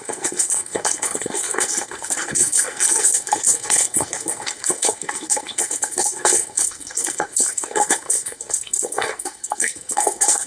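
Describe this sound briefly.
Rain dripping and pattering close by, mixed with the crackle of a red squirrel rummaging in sunflower seeds in a wooden feeder box: a dense run of irregular small clicks.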